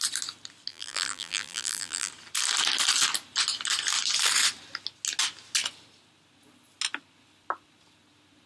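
Small clear plastic bag crinkling and rustling in quick bursts as a necklace is worked out of it, loudest about two and a half seconds in. It dies away about five and a half seconds in, leaving a few faint ticks.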